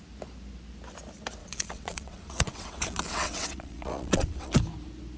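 Small clicks, scrapes and rustles of hands handling the wiring and wire nuts at a dishwasher's junction box, with a few louder knocks near the middle and later on.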